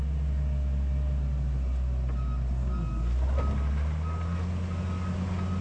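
Heavy diesel construction vehicle's engine running, with its reversing alarm starting about two seconds in and beeping steadily about three times every two seconds as it backs up; the engine note dips and shifts briefly midway.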